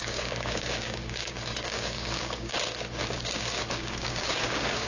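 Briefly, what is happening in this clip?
Plastic packaging being handled: a grey poly mailer ripped open and the clear plastic bags of clothing inside pulled out. It makes a continuous crinkling with many sharp crackles.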